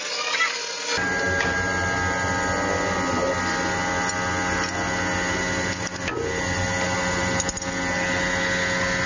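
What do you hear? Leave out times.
Manual metal lathe.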